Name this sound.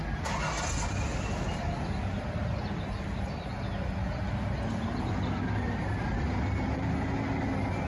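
pipe locator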